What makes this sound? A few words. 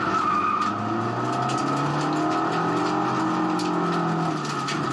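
race car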